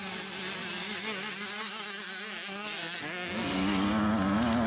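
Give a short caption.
Small two-stroke youth motocross bikes racing, engines revving up and down through the corners.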